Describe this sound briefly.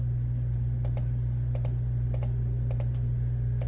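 Scattered, irregular clicks of a computer keyboard and mouse over a steady low electrical hum.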